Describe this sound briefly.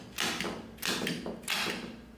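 Homemade wooden rubber band pistol firing a burst, with small card targets on wooden stands clattering over.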